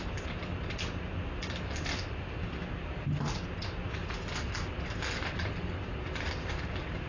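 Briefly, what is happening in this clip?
A foil trading-card pack being torn open and its cards handled: scattered crinkles, clicks and taps.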